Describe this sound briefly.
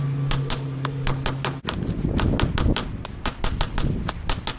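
Hand hammer forging a red-hot piece of old file steel on an anvil.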